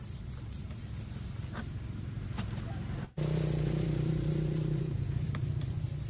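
An insect chirping steadily in short high pulses, about five a second. About halfway through, a low steady hum comes in and is the loudest sound, slowly fading.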